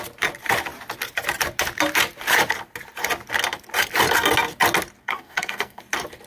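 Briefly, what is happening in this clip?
Hands working a plastic interlock microswitch assembly off the metal bracket of a first-generation Prius hybrid battery.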